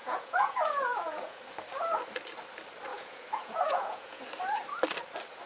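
Two-week-old White Swiss Shepherd puppies whimpering and squeaking in short, high, wavering calls as they push in under their mother to nurse, with a few small clicks in the second half.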